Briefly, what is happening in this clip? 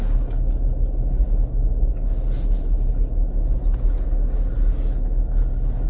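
Steady low rumble of a car heard from inside its cabin, typical of the engine idling. A few faint rustles come from a sneaker being handled.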